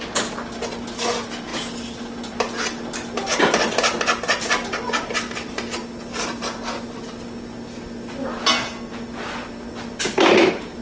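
A knife clinking and scraping as pats of butter are cut from a stick and dropped into a cooking pot, with a few louder knocks of kitchenware near the end, over a steady low hum.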